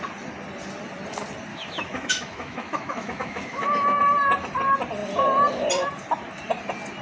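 Rooster clucking: a run of short, steady-pitched calls from about three and a half to five and a half seconds in, with a few sharp clicks before them.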